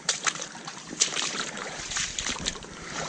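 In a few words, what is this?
water splashing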